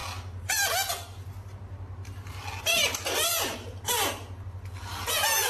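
Frogs screaming: a series of loud squeals with a wavering pitch, the open-mouthed distress or defence call a frog gives when threatened.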